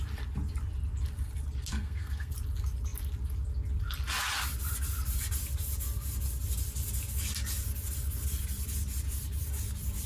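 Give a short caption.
Wet/dry sandpaper rubbing by hand over a wet boat hull finish, a faint, steady scratchy swish as heavy oxidation is sanded off, over a steady low hum.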